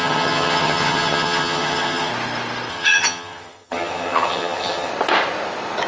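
A steady low hum for about three seconds, then a short, ringing metallic clink as the chuck key and steel part are handled at the lathe chuck. After a break, a few light knocks and one sharp knock as small steel parts are set down on a wooden workbench.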